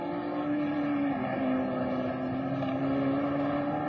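Engine of a 1960s single-seater racing car running at speed, one steady note that drops slightly in pitch a little over a second in and then holds.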